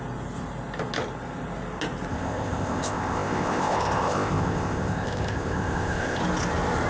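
Dressmaking scissors cutting through printed cotton fabric on a wooden table: two sharp clicks, then a continuous crunching rasp of the blades through the cloth from about halfway on.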